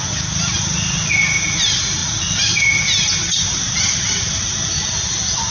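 Outdoor ambience with a steady high hiss, broken by several short high chirps from birds between about one and three seconds in. A single sharp click comes about three and a half seconds in.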